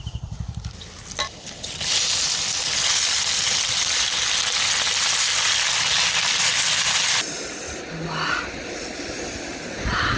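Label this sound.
frying food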